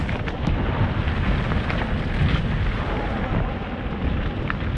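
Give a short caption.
Mountain bike riding fast down a dirt forest singletrack.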